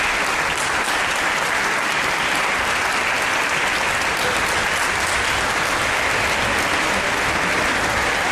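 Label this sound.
audience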